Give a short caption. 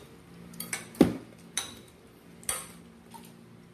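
Cutlery and dishes clinking at a meal table: irregular clicks and knocks of metal utensils and glassware against plates, a few sharper knocks among many lighter clinks.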